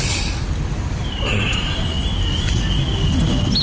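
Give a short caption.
Outdoor ambience.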